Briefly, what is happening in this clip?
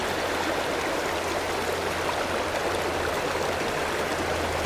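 Small, shallow, rocky stream flowing steadily: an even rush of moving water.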